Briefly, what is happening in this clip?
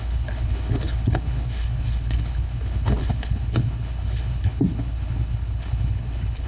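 Paper cut-out shapes and a glue stick being handled on a tabletop: scattered light taps, clicks and paper rustling over a steady low hum.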